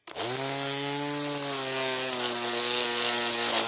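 Ozito 18V cordless garden tool's electric motor starts, its pitch rising quickly as it spins up, then runs at a steady whine.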